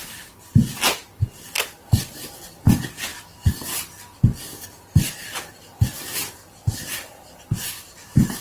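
Wooden rolling pin rolling risen yeast dough back and forth on a floured wooden board. Each stroke gives a soft thud with a brief rubbing sound, about one and a half strokes a second and even in rhythm.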